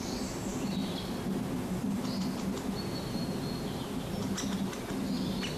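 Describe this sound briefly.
Great spotted woodpecker chick calling from the nest hole: short high notes repeated throughout.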